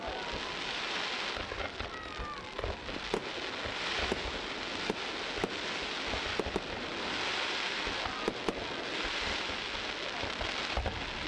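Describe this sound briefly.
Fireworks display: many shell bursts and rising comets going off in quick succession, with a continuous crackling hiss between the bangs.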